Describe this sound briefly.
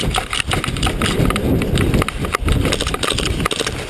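Heavy rustling and scraping on a body-worn camera's microphone from clothing, gear and long grass as the player moves on foot, with scattered knocks and thumps.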